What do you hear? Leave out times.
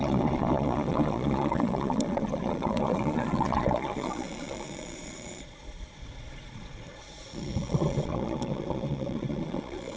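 Scuba diver breathing through a regulator underwater.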